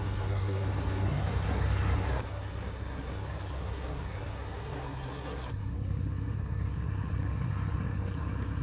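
A narrowboat's diesel engine running steadily under way, a low even hum. The sound shifts abruptly in loudness and tone twice, about two and a half seconds in and again about five and a half seconds in.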